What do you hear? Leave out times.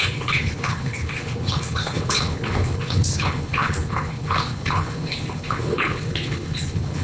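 Cat lapping and chewing watery wet cat food: a string of irregular wet clicks and smacks over a steady low hum.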